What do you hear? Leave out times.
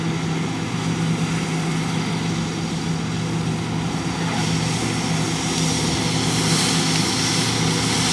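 Diesel engine of large farm harvest machinery running steadily at constant working speed, with an even hum.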